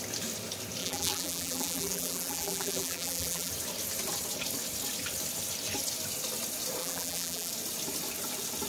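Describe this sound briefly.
Kitchen tap running, its stream splashing steadily into a stainless steel sink basin.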